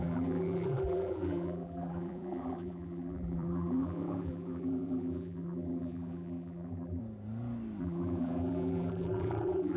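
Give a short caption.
McLaren 650S's twin-turbo V8 revving hard and repeatedly while the car spins donuts on grass.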